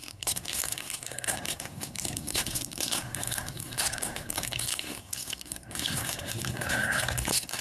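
Thin plastic wrapping crinkling and tearing as it is picked and peeled off a toy egg by hand, a dense run of small crackles with one sharp snap near the end.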